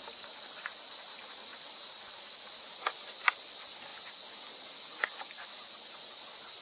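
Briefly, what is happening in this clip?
Dense, steady high-pitched insect chorus in the summer heat, shrilling without a break. A few faint sharp ticks stand out.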